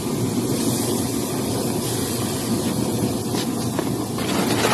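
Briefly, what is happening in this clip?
Chicken pieces sizzling on a barbecue grill: a steady hiss.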